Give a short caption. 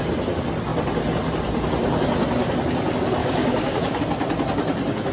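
Firefighting helicopter hovering low to pick up water from a swimming pool.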